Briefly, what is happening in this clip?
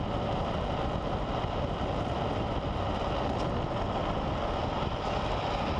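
Gravity speed trike rolling fast downhill on asphalt: a steady rush of wind and wheel noise.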